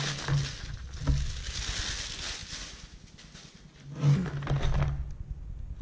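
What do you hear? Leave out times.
Clear plastic wrapping crinkling and rustling as it is pulled off a cardboard box.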